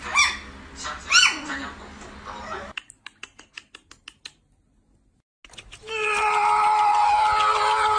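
A puppy gives three short, high yelps, each rising and falling in pitch. After a quiet stretch with faint ticks, a long, steady, high squeal holds for about three seconds and drops sharply at the end.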